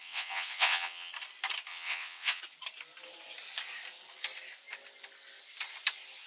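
Irregular plastic clicks and taps as the upper trim panel along the top of a car's front bumper is fitted and pressed into place.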